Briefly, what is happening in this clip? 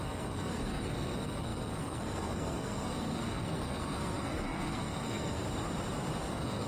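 Night insects trilling steadily, several overlapping trills at different pitches, faint against a low background hiss.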